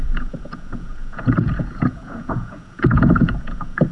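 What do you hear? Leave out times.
Small sea waves lapping against the hull of a floating kayak.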